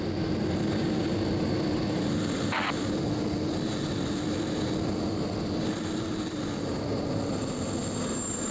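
Bede BD-5J's small Microturbo TRS-18 turbojet running steadily, heard from inside the cockpit. A high whine slowly falls in pitch, and there is one brief click about two and a half seconds in.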